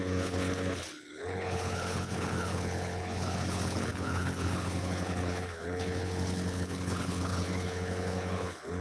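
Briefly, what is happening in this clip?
Backpack brushcutter engine running at high speed while its head cuts thin, soft grass.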